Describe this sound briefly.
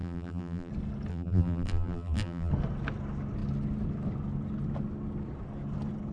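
A boat motor running steadily at low speed, a constant low hum.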